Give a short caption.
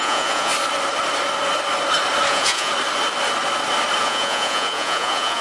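Steel-rod rolling mill machinery running: a steady mechanical whir with several high steady tones over it and a few faint knocks.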